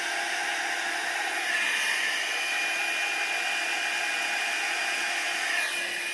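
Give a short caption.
Revlon hot air brush tool running on its cool setting (high airflow, low heat): a steady blowing hum with a high whine.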